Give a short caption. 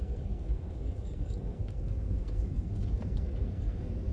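Steady low rumble of a moving vehicle, with a faint steady hum.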